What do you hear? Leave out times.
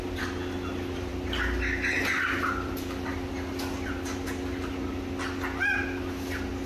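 Caged chickens clucking and squawking.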